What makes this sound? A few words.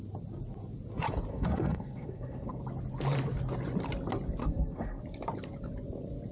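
kayak hull knocks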